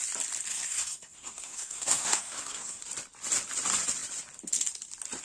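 Plastic zip-lock bags and the small plastic packets of diamond-painting drills inside them crinkling and rustling as they are handled and pressed flat, in irregular rustles with a few small clicks.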